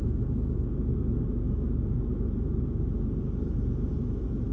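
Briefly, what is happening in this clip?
Steady low rumble of strong wind around a parked car, heard from inside the cabin.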